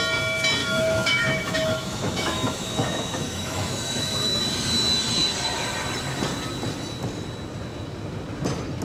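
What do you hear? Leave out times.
Norfolk & Western Class J 4-8-4 steam locomotive rolling slowly into a station and passing close by, growing louder, with a steady whine and regular clanking clicks.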